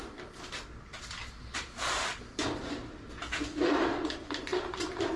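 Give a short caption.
Thin sheet metal being bent by hand on an improvised table-and-clamp setup: scattered knocks and clanks of the sheet and clamps.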